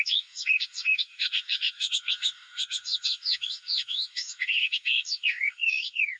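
Common whitethroat (Sylvia communis) singing: a rapid, unbroken jumble of short chirps and quick slurred notes, stopping abruptly near the end.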